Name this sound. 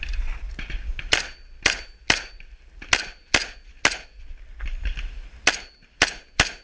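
rifle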